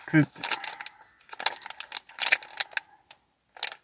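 Plastic chocolate-bar wrapper crinkling in short, irregular rustles as it is handled and turned over in the hands.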